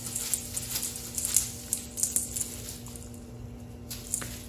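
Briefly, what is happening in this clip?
Irregular crinkly rustling and light ticks from a wand toy's shiny tinsel streamers as they are swished about and batted by a cat.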